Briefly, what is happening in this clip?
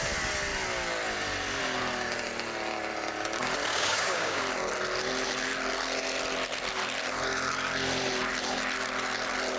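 Vintage Ski-Doo snowmobile's two-stroke engine under way, revving up and down with the throttle.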